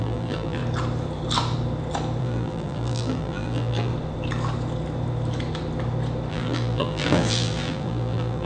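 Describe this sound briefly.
Close-up chewing of grilled shrimp and rice, with wet mouth smacks and scattered short clicks.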